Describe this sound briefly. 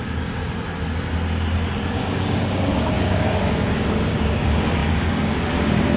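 Road traffic: motor vehicles passing.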